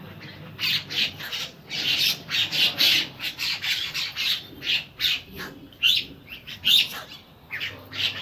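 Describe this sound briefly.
A mixed flock of feeding birds, house crows among them, calling: a dense, continuous run of short, sharp chirps and squawks.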